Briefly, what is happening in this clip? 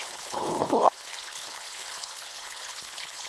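Carbon-dioxide-rich mineral spring water bubbling up and splashing in a stone basin, with water pouring from a spout, making a steady splashing hiss; the bubbling comes from natural CO2 gas rising from below.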